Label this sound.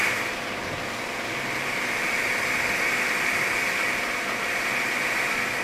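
machine noise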